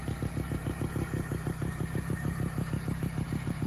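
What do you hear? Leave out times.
1971 Arctic Cat Panther snowmobile's 303 Wankel rotary engine idling steadily with a fast, even pulse.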